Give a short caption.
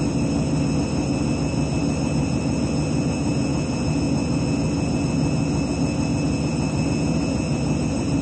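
Front-loading washing machine's motor and drum running with a steady whir that holds one pitch while the drum turns through thick foam. Too much detergent has left the drum full of suds, and suds lock is holding the spin back so it never speeds up.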